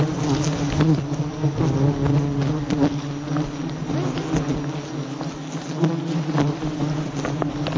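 A swarm of wild honey bees buzzing densely and steadily close around the microphone, with a few short clicks and knocks.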